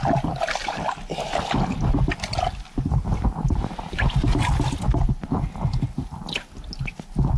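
Water sloshing and splashing with irregular knocks and rustles as a hand rummages among live fish in a plastic bag of water.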